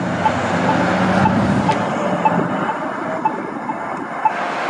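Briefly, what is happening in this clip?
Fire engine siren giving one long wail.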